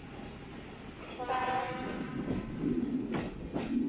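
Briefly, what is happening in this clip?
Steam train running on the track.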